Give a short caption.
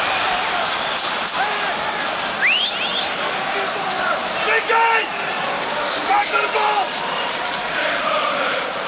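Football stadium crowd: a steady din of many voices shouting.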